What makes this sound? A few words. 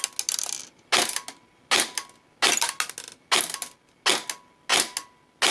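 airsoft gun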